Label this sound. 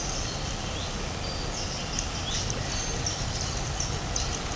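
bird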